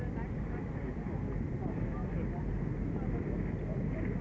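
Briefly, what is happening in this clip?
A steady motor rumble with muffled, indistinct voices over it.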